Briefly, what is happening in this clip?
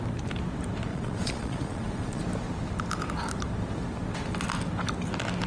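Close-up chewing of a kunafa-filled chocolate bar: soft mouth sounds broken by many small, crisp crunches of the shredded pastry.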